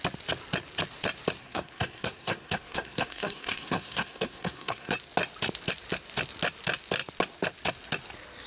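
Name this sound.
mortar and pestle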